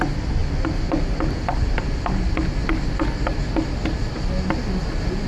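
A run of about fourteen light, evenly spaced taps, about three a second, stopping a little over three and a half seconds in.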